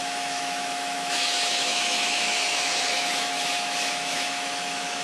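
Control-panel enclosure cooling fan running, switched on by turning its thermostat down: a steady hum under a rushing-air hiss. The hiss grows louder from about a second in until about four and a half seconds in.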